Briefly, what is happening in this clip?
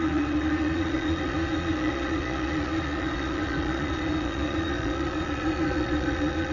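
Steady mechanical drone: several constant tones over a low rumble.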